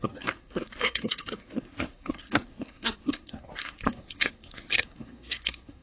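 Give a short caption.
Close-miked chewing of soft Korean fish cake (eomuk) in spicy broth.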